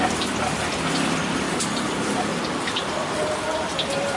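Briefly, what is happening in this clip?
Oil sizzling and crackling steadily in a wok as tofu pieces fry.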